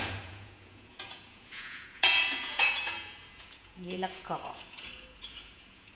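Stainless steel spice box lid being lifted off and set down, with several metallic clanks and clinks. The loudest comes about two seconds in and rings briefly, and lighter taps follow as fingers go among the small steel cups inside.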